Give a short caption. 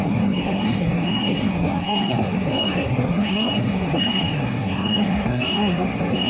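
Tracked excavator's diesel engine running steadily as the machine travels, with its tracks clattering.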